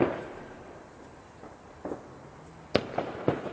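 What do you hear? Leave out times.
New Year's Eve fireworks and firecrackers going off across a city, a scattered series of sharp bangs at irregular intervals.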